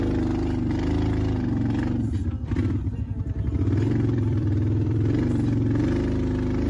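Kawasaki Teryx side-by-side's engine running while under way, its pitch rising and falling with the throttle. It eases off briefly about two seconds in, then pulls again.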